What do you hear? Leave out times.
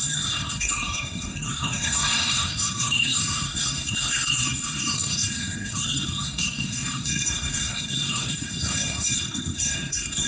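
Herd of goats grazing.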